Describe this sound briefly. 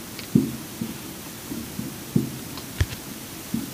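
Distant New Year's fireworks going off.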